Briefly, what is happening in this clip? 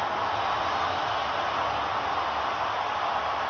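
Large stadium crowd cheering steadily and loudly for a touchdown.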